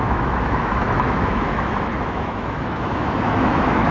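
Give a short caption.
Light piston aircraft engines running at low taxi power, a steady low drone.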